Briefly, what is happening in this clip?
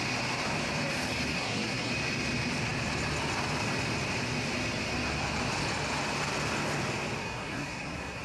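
Diesel locomotives of the S, T and B classes, all with EMD two-stroke engines, hauling a grain train past: engine note and wheels on rail.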